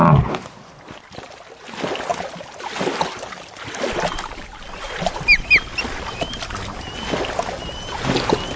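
A bison's deep grunt cuts off in the first half-second. Then an osprey gives two quick high whistled calls, falling in pitch, about five and a half seconds in, followed by a string of fainter short chirps.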